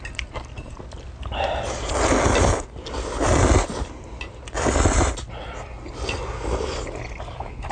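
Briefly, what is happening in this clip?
Ramen noodles slurped loudly in repeated bursts, with chewing between them.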